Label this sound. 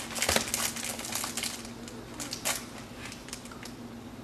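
clicks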